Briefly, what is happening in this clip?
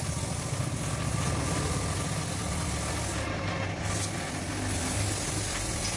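Air compressor running steadily, with the hiss of a spray-paint gun blowing paint; the hiss breaks off briefly several times.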